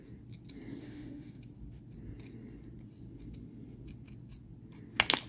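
Scissors snipping around the edge of a thin plastic sheet in small, faint cuts, with a few louder sharp clicks about five seconds in.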